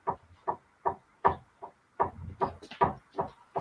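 A run of soft, short knocks and taps, about two or three a second, from someone moving about and handling things in the room.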